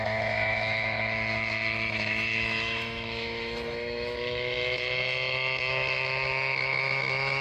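Two-stroke gasoline engine of a scale RC model airplane running in flight. Its drone slowly rises in pitch and grows louder as the plane approaches, then drops in pitch near the end as it passes by.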